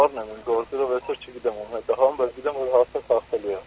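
Speech only: a person talking continuously, with brief pauses between phrases.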